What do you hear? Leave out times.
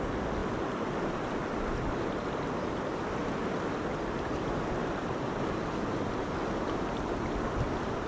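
Steady rush of water running over a shallow, fast river riffle.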